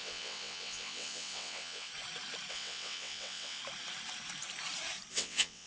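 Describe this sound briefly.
Buzzbait retrieved on a baitcasting rod and reel, with faint rhythmic ticking.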